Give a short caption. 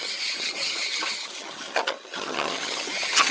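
Water sloshing against the side of a boat's hull, with wind hiss on the microphone and a few sharp knocks.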